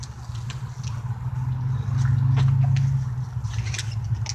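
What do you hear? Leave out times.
A person gulping water straight down from a plastic bottle with her head tipped back.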